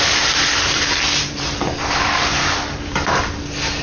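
Thin plastic bag crinkling as it is crumpled in the hands, fading after about a second and a half. A single sharp knock a little over three seconds in, over a faint steady low hum.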